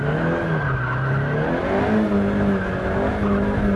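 KTM X-Bow engine revving up and down with its tyres squealing through a drift.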